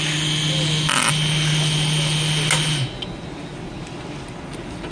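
Small 24 V brushless DC motor with built-in driver (BL2854D, 28 mm) running unloaded with a steady hum and a faint high whine. A brief rustle comes about a second in and a sharp click near the end of the run, then the motor stops about three seconds in.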